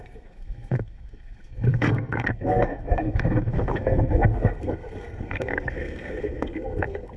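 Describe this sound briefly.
Muffled underwater sound picked up by a camera below the surface: water surging and gurgling, with scattered clicks and crackles.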